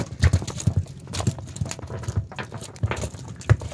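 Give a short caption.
Irregular wet knocks and thumps of fresh-caught fish slapping and being handled on a wooden boat deck.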